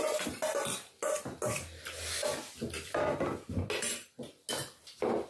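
Stainless steel bowls, plates and serving spoons clinking, knocking and scraping against each other as food is served and eaten at a shared table, in a string of irregular clatters.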